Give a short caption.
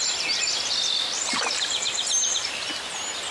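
Many songbirds singing and trilling in the riverside trees. Scattered single wooden knocks come from the oars working in the oarlocks of a small wooden rowing skiff.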